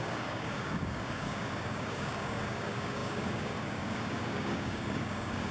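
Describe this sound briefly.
Wind buffeting the microphone in a steady rush, with a low steady hum underneath.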